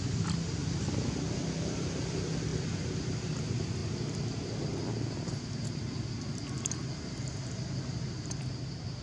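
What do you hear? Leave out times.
Steady outdoor background noise.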